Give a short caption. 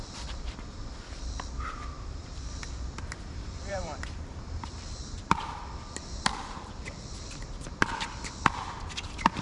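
Pickleball paddles striking the hard plastic ball in a doubles rally.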